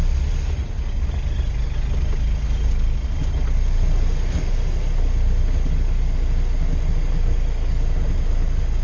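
Ford Model TT truck's 20 hp four-cylinder flathead engine running steadily as the truck drives along, heard from inside the open cab as a steady low rumble; it eases slightly just before the end.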